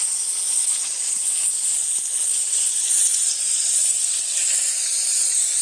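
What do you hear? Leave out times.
Multiplaz 3500 water-vapour plasma torch hissing steadily as it fusion welds steel without filler rod.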